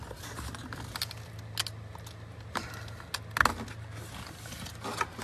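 Scattered small clicks and plastic rattles from a hand groping behind a lower dashboard trim panel to work loose the flasher relay, the sharpest click about three and a half seconds in, over a steady low hum.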